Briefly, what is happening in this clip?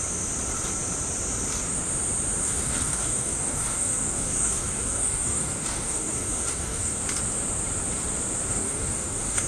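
A steady, high-pitched chorus of insects that shifts slightly in pitch a couple of times.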